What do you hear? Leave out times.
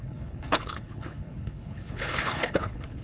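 Steady low wind rumble on an outdoor microphone, with handling noise.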